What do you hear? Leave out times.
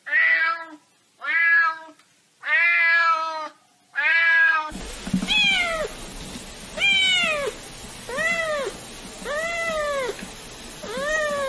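Domestic cats meowing over several short clips. First come a few spaced meows.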